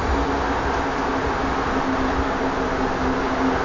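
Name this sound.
coffee grinder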